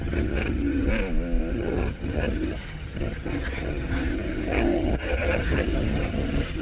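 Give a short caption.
KTM off-road motorcycle engine under race throttle, its pitch rising and falling over and over as the rider opens and shuts the throttle along the trail, picked up by a helmet-mounted camera with wind hiss.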